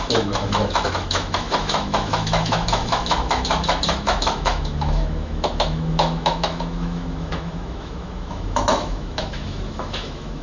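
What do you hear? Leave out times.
A fork beating crepioca batter in a plastic cup.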